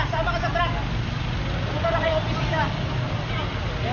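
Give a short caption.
A diesel dump truck's engine running with a steady low rumble as the truck pulls slowly away up the street, with people talking nearby in short bursts.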